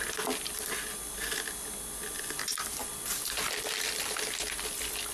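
Scattered light clicks and crinkles from fast-food paper packaging and a drink cup being handled while someone sips through a straw.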